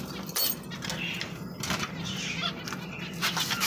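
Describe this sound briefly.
Cage birds flapping their wings inside a netted aviary, in repeated short flurries with a few sharper bursts.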